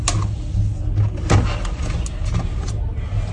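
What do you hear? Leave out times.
Small clicks and knocks of a laptop's plastic and metal chassis parts being handled and set together.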